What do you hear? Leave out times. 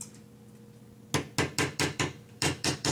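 A small mallet tapping a pointed digging tool into a plaster dig-kit block.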